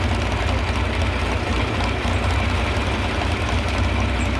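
Antique farm tractor's engine idling steadily at low revs.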